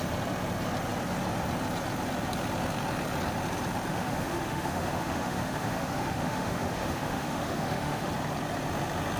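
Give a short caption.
Deutz-Fahr Agrolux 80 tractor's diesel engine running steadily under load while driving a rotavator that tills soil and mulches banana stalks, the churning of the rotavator blades mixed in with the engine.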